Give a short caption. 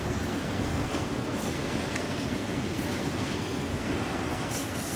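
Double-stack intermodal freight train passing close at speed: a loud, steady rumble of steel wheels on the rails, with scattered sharp clicks and clatter from the cars.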